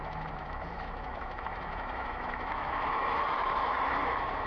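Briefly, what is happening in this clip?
Road noise of a car driving on a wet, slushy highway, heard from inside the cabin.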